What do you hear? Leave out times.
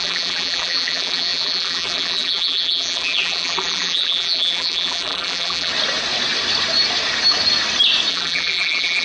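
Steady rush of a stream tumbling over rocks, with birds singing and calling above it.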